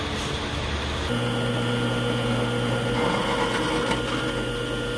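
Drill press motor running with a steady hum that changes pitch about a second in. From about three seconds in, the bit cuts into a steel tab, adding a rough scraping noise over the hum.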